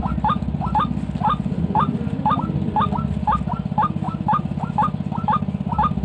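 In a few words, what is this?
waterhen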